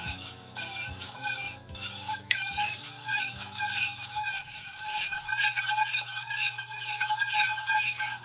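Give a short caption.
Wooden spatula stirring a thin, still-liquid sauce in a stainless steel saucepan, scraping steadily around the bottom and sides of the pan.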